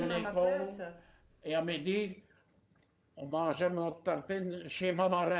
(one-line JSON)
{"title": "Court-St.-Étienne, Belgique - Old man memories", "date": "2011-11-11 17:30:00", "description": "An old man testimony : Jozef Donckers. He worked on a local paper mill.", "latitude": "50.62", "longitude": "4.55", "altitude": "84", "timezone": "Europe/Brussels"}